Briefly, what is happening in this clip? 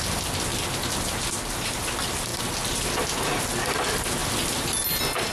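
Heavy rain falling steadily, with a few knocks.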